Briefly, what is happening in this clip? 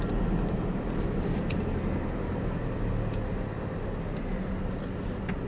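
Pickup truck's engine running, heard from inside the cab as a steady low hum while the truck backs up and pulls away.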